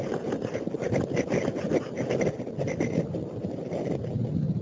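Handling noise on the camera's microphone: an irregular rumbling and rubbing with scattered clicks, which drops to a quieter hiss about four and a half seconds in.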